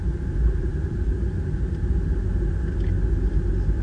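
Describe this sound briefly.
A car driving, heard from inside the cabin.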